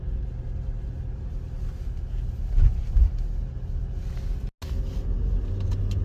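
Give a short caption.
Steady low rumble of a moving car's engine and tyres, heard from inside the cabin.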